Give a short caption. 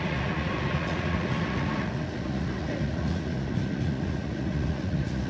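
Electric tram running along the track, heard from inside the passenger compartment: a steady rumble of wheels on rail and running gear.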